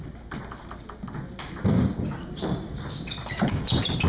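Table tennis rally: the ball ticks sharply off the bats and the table. There is a sudden louder thud about two seconds in and a louder burst of noise near the end.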